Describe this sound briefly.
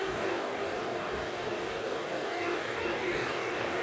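Bandsaw running and cutting through a thick laminated block of maple and poplar, a steady machine noise with a steady hum.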